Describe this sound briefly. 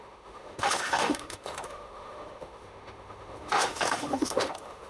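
Machinery working in a regular cycle.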